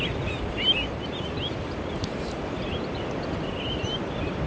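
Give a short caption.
Surf breaking on a reef as a steady low rush of waves.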